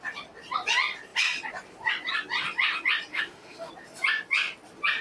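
Pomeranian dogs yapping in quick runs of short, high-pitched barks.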